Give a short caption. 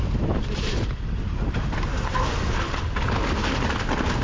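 Wind buffeting the camera microphone in a loud, steady low rumble as an electric mountain bike rides down a wet forest singletrack. Frequent short knocks and rattles come from the tyres and bike over stones and roots.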